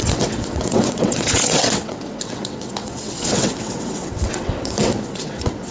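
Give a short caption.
Clear plastic shrink-wrap being peeled and torn off a phone box, crinkling in scattered bursts.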